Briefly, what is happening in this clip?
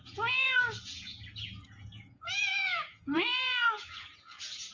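Indian ringneck parakeets calling.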